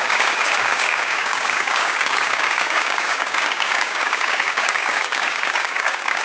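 Audience applauding, a dense steady clapping that thins slightly toward the end.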